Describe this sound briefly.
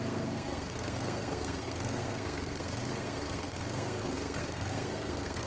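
Small gasoline engine of a hydraulic log splitter running.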